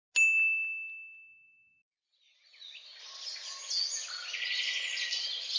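A single 'ding' chime, struck once about half a second in, rings out with one clear tone that fades over about a second and a half. After a short silence, birds start chirping and singing about three seconds in and carry on to the end.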